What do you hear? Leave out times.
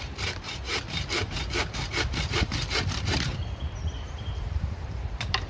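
Hand saw cutting through a wooden branch.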